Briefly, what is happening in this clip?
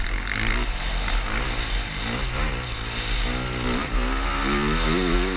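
Yamaha motocross bike's engine at race pace, revving up in rising sweeps again and again as the rider accelerates and shifts, falling away between runs. Heavy wind rush on the helmet-mounted camera's microphone is underneath throughout.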